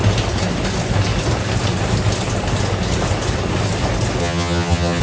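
Heavy rain, absolutely pouring: a steady, even hiss threaded with countless tiny drop ticks.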